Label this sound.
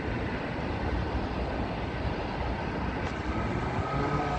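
subway train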